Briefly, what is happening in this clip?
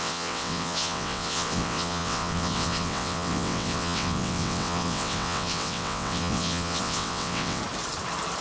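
Steady rain falling, with low rumbles of thunder swelling up several times.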